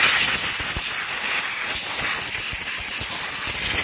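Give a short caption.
Compressed-air blow gun blasting dirt off a motorcycle frame: a continuous hiss of escaping air that eases and swells in strength.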